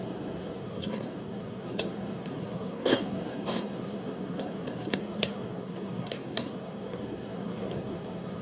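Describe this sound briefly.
Cooked crab shells being cracked and picked apart by hand while eating.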